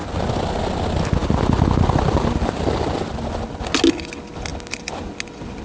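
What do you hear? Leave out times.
Light metal clicks and taps from a vintage J.T. Slocomb long-reach micrometer being handled and adjusted.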